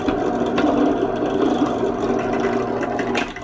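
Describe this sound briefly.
Electric drill running and boring through a wooden block.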